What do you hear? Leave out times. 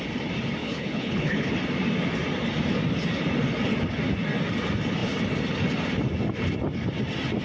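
Freight train of tank wagons rolling past close by, its steel wheels running on the rails in a steady rumble.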